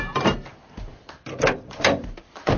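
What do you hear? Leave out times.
Doors and hatches on a 4WD ute's canopy and cab being swung shut, a run of sharp thunks and latch clicks, several close together.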